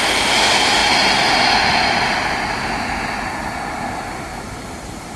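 A faint, long, slow breath out through the mouth or nose, starting abruptly and trailing off over about three seconds.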